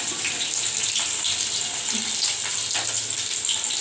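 Potato chunks frying in hot oil in a metal kadai: a steady sizzle, with a few light clicks of a metal spatula against the pan.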